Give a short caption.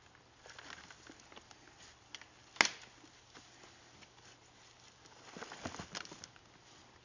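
Soil and potato plants being tipped from a plastic tote into a plastic tub, heard as rustling, pouring soil.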